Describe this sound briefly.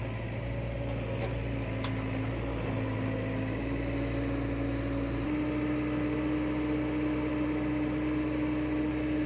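Heavy diesel engine running at a steady idle.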